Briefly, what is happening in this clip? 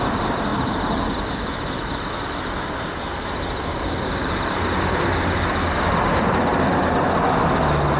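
Insects chirping steadily on a summer night, mixed with the sound of a train approaching.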